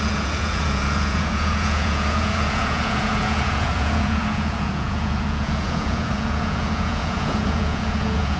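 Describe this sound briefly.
Hyundai R210 crawler excavator running with a steady low diesel drone while the boom and arm are worked.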